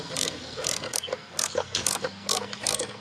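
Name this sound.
socket ratchet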